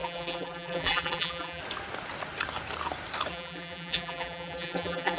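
A metal spoon clinks sharply against a stainless-steel serving tray about a second in, with a smaller clink just after, then quiet chewing and a few small clicks near the end.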